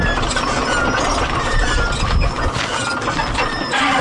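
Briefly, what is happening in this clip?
A row of metal Tibetan prayer wheels being spun by hand one after another, their spindles creaking, squeaking and clicking as they turn.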